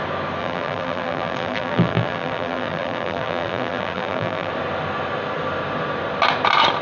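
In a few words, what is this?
garlic cloves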